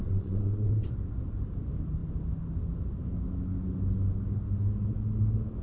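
A low, steady engine rumble with a faint sharp click about a second in.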